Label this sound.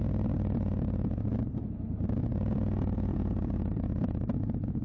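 motorcycle engine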